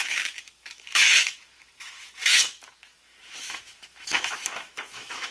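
Multitool knife blade slicing through a sheet of paper in a sharpness test: three quick, crisp cuts about a second apart, then softer paper rustling as the sheet is handled.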